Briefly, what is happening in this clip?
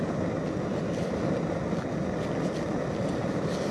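Primus Omnifuel stove burner running steadily under a Trangia coffee kettle.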